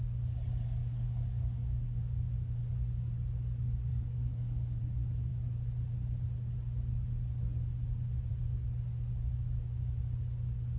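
A steady low rumble that holds at the same level throughout, with nothing else standing out above it.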